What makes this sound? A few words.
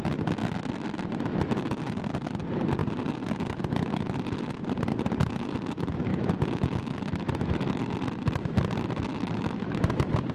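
fireworks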